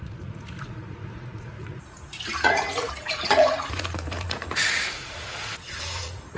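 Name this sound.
pouring water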